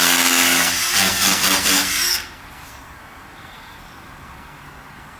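Cordless drill running under load with a steady whine, then revving in short stuttering bursts from about half a second in, and stopping about two seconds in.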